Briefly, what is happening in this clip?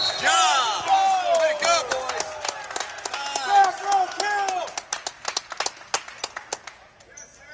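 Volleyball rally in an echoing gymnasium: sharp smacks of the ball being hit, mixed with loud shouts and yells from players and spectators.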